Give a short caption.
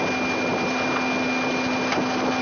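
A steady machine drone with constant hums.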